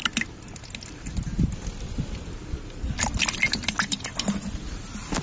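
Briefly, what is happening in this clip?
Hands digging and pulling at wet mud around a hole, squelching and crackling in scattered short bursts.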